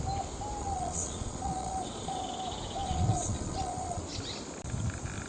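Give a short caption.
Outdoor bird and insect ambience.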